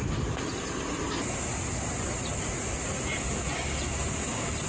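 Steady outdoor city ambience: a low rumble of distant traffic under a broad hiss.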